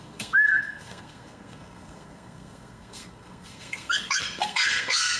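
Pomeranian puppy giving one drawn-out high whine about half a second in, then a quick run of short, high-pitched yips near the end.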